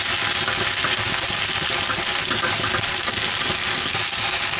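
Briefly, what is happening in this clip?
Takoyaki batter sizzling and crackling in the oiled wells of a takoyaki pan as the balls are turned over, with small clicks and scrapes of the metal turning picks against the pan.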